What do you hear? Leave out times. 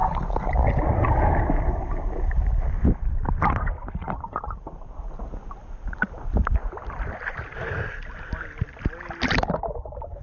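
Muffled underwater sound from a camera held below the surface while a person swims: uneven low rumbling and gurgling of moving water in surges, with a few sharp clicks and knocks.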